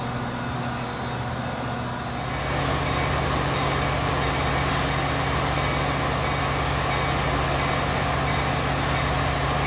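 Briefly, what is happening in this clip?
Metra EMD F40PH-3 diesel locomotive running with a steady low engine drone as it moves its commuter train through the station.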